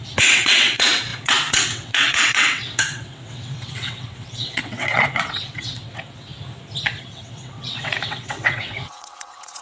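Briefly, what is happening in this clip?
Irregular metal clinks and taps as an angle grinder's cutting disc, flange nut and guard are handled by hand.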